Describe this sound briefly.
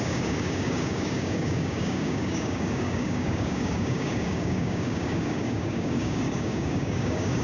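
Freight train of loaded container flatcars rolling past: a steady rumble of steel wheels on the rails.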